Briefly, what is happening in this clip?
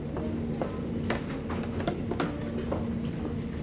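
Light clicks and clinks of plates and serving utensils at a buffet counter, scattered and irregular, over a steady low machine hum.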